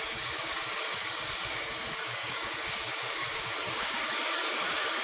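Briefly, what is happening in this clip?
Ellis 1800 series horizontal bandsaw running, its blade fed slowly and cutting dry through the quarter-inch steel wall of a compressed gas cylinder.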